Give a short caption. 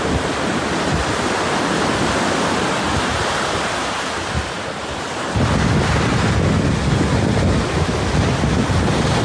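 Sea surf breaking and washing up a sandy beach, with wind rumbling on the microphone.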